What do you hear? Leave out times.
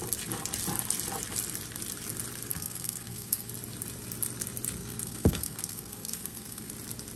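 Potato-filled pastry squares sizzling in shallow hot oil in a nonstick frying pan.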